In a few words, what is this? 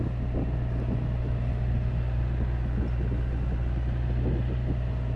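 excavator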